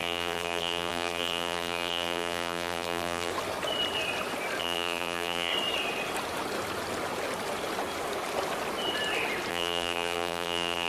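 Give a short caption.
A stream rushing steadily.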